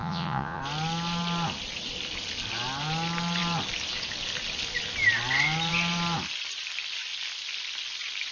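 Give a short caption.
A layered rural soundscape.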